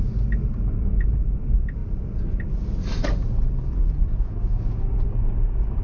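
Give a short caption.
Steady low road rumble of a car driving on city streets.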